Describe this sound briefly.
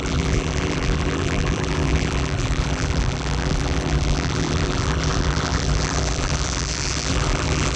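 Steady rain and wind noise on the microphone over city traffic on wet roads.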